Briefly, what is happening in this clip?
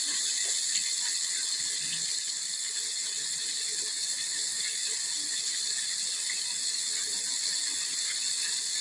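Hot oil sizzling and crackling steadily around a whole breaded chicken deep-frying in a pot, with a few faint pops.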